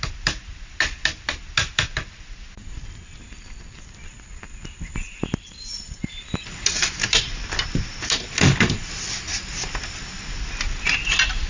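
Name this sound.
bamboo strips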